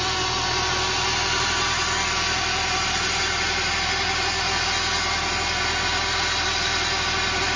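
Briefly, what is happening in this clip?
Kirpy asparagus harvester running steadily as it works the ridge: an even engine and machinery drone with a steady mix of tones, unchanged throughout.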